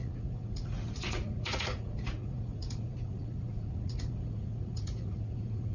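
Computer keyboard and mouse clicking: a few scattered single clicks, with two quick flurries of keystrokes, the loudest sounds, about a second in. Under them runs a faint steady electrical hum.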